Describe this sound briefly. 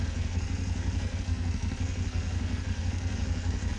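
Motorcycle engine idling steadily, heard close up from a camera mounted on the bike.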